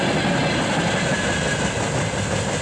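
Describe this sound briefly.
Freight train wagons rolling past on the rails, a steady loud running noise from loaded tank cars.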